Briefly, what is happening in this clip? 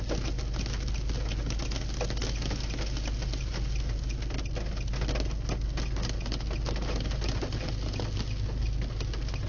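Steady rain falling, many small drop ticks over an even hiss.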